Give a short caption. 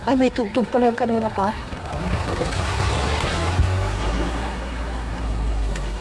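Low steady rumble of a car heard from inside the cabin.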